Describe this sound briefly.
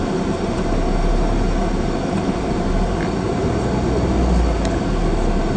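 Inside a car driving slowly: engine and road rumble with a steady hum, the low rumble swelling and easing.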